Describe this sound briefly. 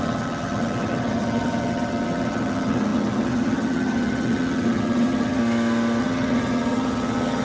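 Hydraulic scrap-car press running, its hydraulic power unit giving a steady hum with a constant whine as the ram lowers the pressing platen.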